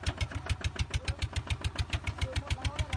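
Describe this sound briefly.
Single-cylinder diesel engine of a two-wheel walking tractor running steadily under load while it pulls a plough through rice-field mud, a fast, even chugging of firing pulses.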